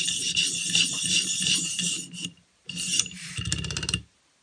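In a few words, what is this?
knife sharpener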